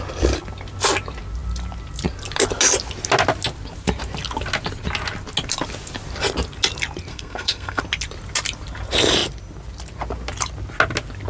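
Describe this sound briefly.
Close-miked eating: two people chewing and biting into stewed meat by hand, with many irregular sharp clicks and wet mouth smacks.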